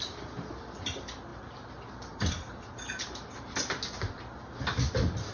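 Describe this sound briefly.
Forks and serving spoons clicking and scraping on dinner plates while a family eats, in scattered light knocks with no regular rhythm.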